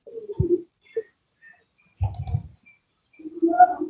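A few scattered computer mouse clicks in a quiet room, with faint short bird calls in the background.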